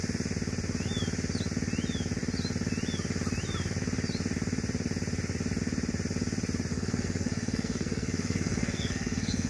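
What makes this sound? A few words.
bird chicks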